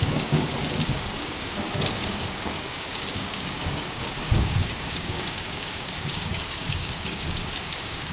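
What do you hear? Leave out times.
Heavy rain pouring onto corrugated tin roofing and sheeting, with runoff streaming off the roof edge.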